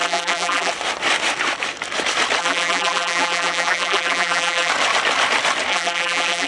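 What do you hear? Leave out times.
Gravel rattling in a plastic gold-panning classifier sieve as it is shaken in shallow water, sifting fine material into the gold pan beneath.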